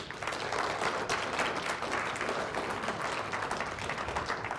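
Audience applauding, many people clapping at once, beginning to thin out near the end.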